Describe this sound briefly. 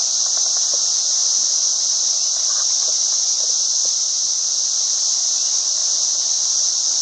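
Steady, high-pitched chorus of insects such as crickets, an unbroken shrill drone.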